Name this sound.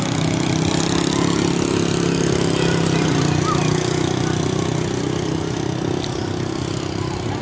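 vehicle engine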